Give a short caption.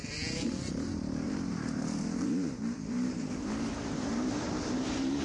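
Several dirt bike engines revving up and down through the gears, their pitches rising and falling and overlapping one another.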